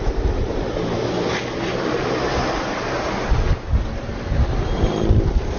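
Wind rushing over the microphone of a moving motorcycle, with engine and road noise underneath, a steady loud rush with gusty low rumbles.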